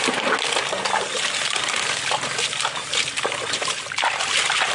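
Muddy water splashing and trickling as a plastic toy dump truck is swished and rinsed in a shallow puddle, with many small irregular splashes.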